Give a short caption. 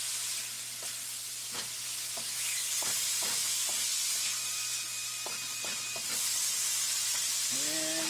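Bite-sized seasoned chicken pieces sizzling in hot oil in a wok just after a splash of soy sauce, the sizzle swelling and easing as they are stirred. Occasional short knocks sound against the wok.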